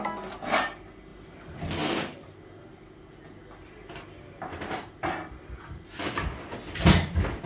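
Kitchen knife tapping against a wooden cutting board while chicken liver is sliced: a few short, irregular knocks, the loudest about six and a half seconds in.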